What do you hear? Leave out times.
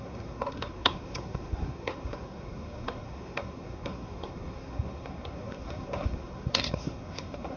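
Irregular light clicks and taps from hands handling a Dell Inspiron N4050 laptop's plastic bottom case and its small screws.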